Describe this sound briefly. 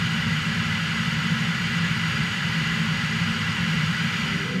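Steady rushing airflow over an unpowered glider, picked up by its onboard camera, with a deep hum under it and a faint thin tone above.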